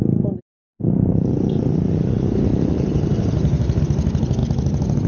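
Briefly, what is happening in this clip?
Motor scooter engine running as it is ridden, with wind noise on the microphone.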